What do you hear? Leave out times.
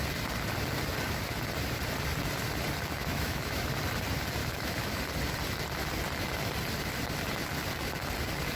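Steady rain falling on an umbrella: a dense mass of drops hitting at once, with a few louder single drops standing out now and then.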